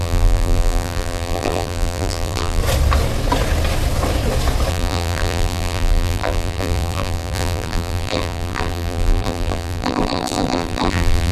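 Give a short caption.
Mutton curry sizzling in a stainless steel pressure cooker as a ladle stirs it, with scattered clicks of the ladle against the pot.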